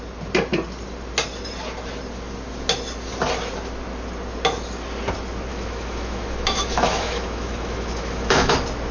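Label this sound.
spatula stirring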